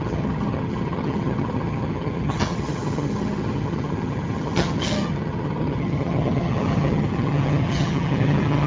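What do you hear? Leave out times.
Heard on board a 2011 NABI 40-SFW transit bus: its Cummins ISL9 inline-six diesel and ZF Ecolife six-speed automatic transmission running with steady road noise.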